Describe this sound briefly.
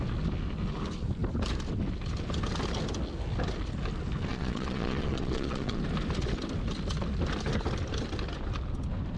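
Wind rumbling across the action camera's microphone during a fast descent on a Commencal Supreme DH downhill mountain bike. Tyres crunch over dirt and loose gravel, and the bike rattles with frequent knocks as it goes over bumps.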